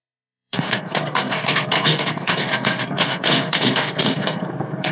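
Juggling balls smacking into the hands as they are caught and tossed: a quick, irregular run of sharp taps, about five a second, starting just under a second in.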